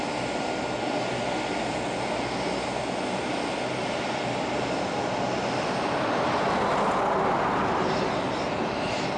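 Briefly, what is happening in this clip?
Boeing 777F's twin GE90 turbofans at takeoff thrust.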